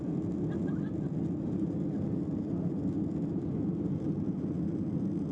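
Steady cabin noise inside a Boeing 737-800 climbing out after takeoff: its two CFM56-7B26 turbofan engines and the rush of air, a deep, even noise that holds level throughout.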